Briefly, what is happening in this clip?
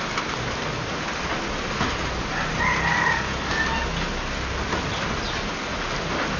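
Steady rain falling.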